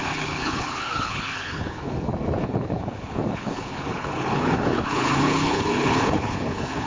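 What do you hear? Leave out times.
Pickup truck engines running and revving under load through mud and water, in several cut-together clips, the pitch climbing and falling with the throttle.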